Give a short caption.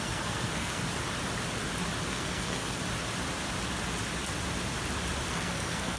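Heavy rain pouring steadily onto pool water and wet paving.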